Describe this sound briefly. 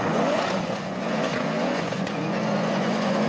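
Subaru Impreza rally car's turbocharged flat-four engine revving hard on a gravel stage, its pitch repeatedly rising and dropping back through gear changes, over a steady hiss.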